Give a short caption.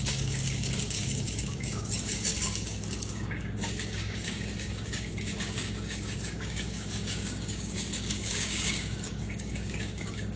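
A shaker of coarse salt-and-pepper brisket rub being shaken over a beef short rib, the granules rattling in the jar and falling onto the meat and foil.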